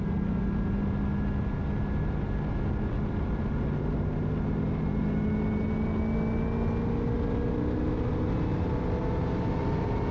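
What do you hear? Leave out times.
Corvette C6 ZR1's supercharged V8 at full throttle from a roll near 60 mph, its pitch climbing through the gears under heavy wind rush as it runs up past 130 mph.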